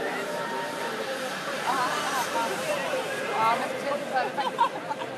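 Crowd chatter in a large sports hall: many overlapping voices, with a few people calling out in the middle of the stretch.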